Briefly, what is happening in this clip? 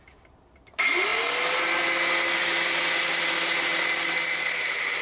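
Angle grinder with a cut-off disc cutting steel tube, a loud steady whine.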